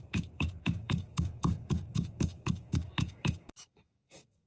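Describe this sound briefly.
Pestle pounding in a clay mortar.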